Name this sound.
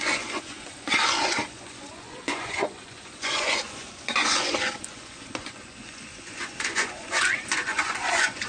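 stirring pot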